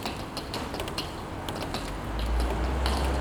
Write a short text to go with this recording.
Morning rain recorded from a window facing a courtyard using Zoom H2n.